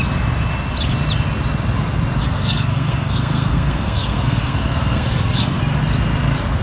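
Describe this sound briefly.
Birds chirping.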